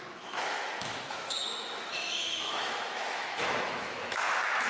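Basketball free throw in a gym: the ball knocks on the court once or twice and sneakers squeak on the floor. A loud, noisy burst of sound comes in about four seconds in, as the shot reaches the rim.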